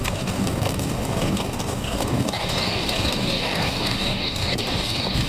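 Heavy rain mixed with small hail beating down on a car and the pavement around it, heard from inside the car, over a steady low rumble. A higher hiss swells in about two and a half seconds in.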